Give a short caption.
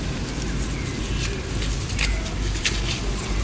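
Dry leaves rustling and crackling in short scattered bursts as young macaques scuffle and wrestle on them, over a steady low background rumble.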